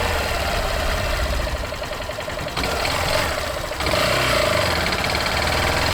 Sound effects > Other mechanisms, engines, machines
MOTO FACTOR 2
Motorcycle Sounds recorded with rode wireless go, mic sticked on to the motorcycle.
150cc, engine, moto, motorcycle, ride, yamaha